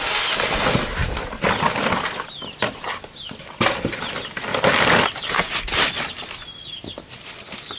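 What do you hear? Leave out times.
Chickens clucking around a farmyard, with small birds chirping and scattered footsteps and knocks.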